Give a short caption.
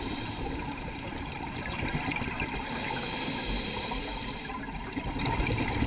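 Scuba diver breathing through a regulator underwater: a hiss on each breath in and a rush of exhaled bubbles on each breath out, in a slow repeating cycle.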